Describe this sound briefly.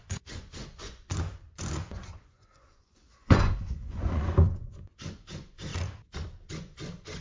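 Wooden knocks and thunks as the rails and stiles of a frame-and-panel door are fitted around their panels and tapped together on a workbench.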